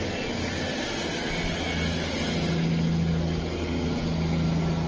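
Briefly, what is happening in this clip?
Northern Class 150 Sprinter diesel multiple unit pulling away from the platform, its underfloor diesel engines working under power with a steady low drone.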